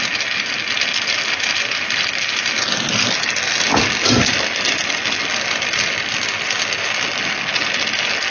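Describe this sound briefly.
Gas torch flame hissing steadily while it heats a metal bar clamped in a vice before bending. A few light knocks.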